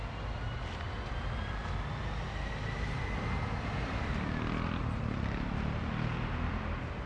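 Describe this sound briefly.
Steady low rumble of city traffic.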